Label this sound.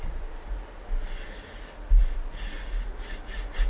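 angle grinder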